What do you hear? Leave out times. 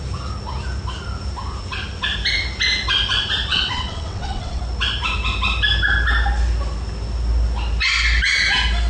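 Animal calls: short, high-pitched calls that start faintly and grow busier.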